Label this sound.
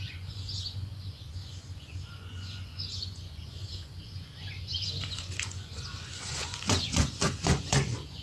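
rooster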